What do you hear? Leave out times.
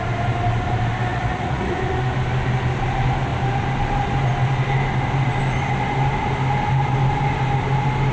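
Hyderabad Metro train running on its elevated track, heard from inside the carriage: a steady rumble and low hum with a faint motor whine that rises gently in pitch.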